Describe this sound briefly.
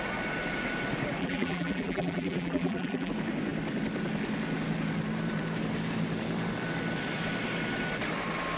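Helicopter running steadily, a thin high whine sitting over the engine and rotor noise.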